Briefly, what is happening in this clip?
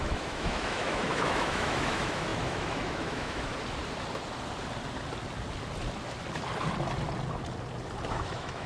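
Surf washing and breaking against a rocky shoreline in irregular surges, with wind buffeting the microphone.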